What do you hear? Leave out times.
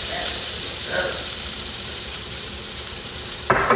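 Food sizzling in a pan on the stove, a steady hiss that slowly fades.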